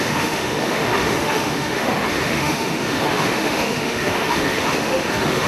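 Steady running noise of printing-plant machinery, an even roar with faint steady high tones over it. A voice says "thank you" with a laugh at the start.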